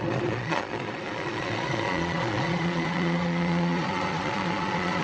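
Panasonic electric jug blender's motor running at full speed, blending papaya, milk, sugar and ice cream into a milkshake; it is switched off and stops abruptly near the end.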